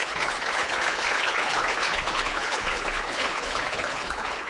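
Audience applauding, many hands clapping at once, easing off slightly near the end.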